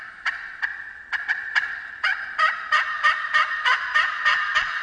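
Slate turkey pot call from Hooks Custom Calls worked with a striker, playing a run of turkey yelps that quickens from about two to about four notes a second over a steady high squeal. The calling is a little rusty.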